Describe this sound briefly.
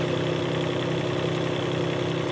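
Yuchai YC15-7 mini excavator's diesel engine running steadily while the machine digs, with a faint high whine that comes and goes.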